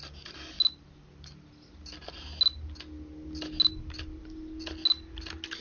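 Fujifilm X-Pro1 with an XF 35mm f/1.4 lens autofocusing four times, every one to two seconds: a brief whir of the focus motor, then a short high beep as focus locks.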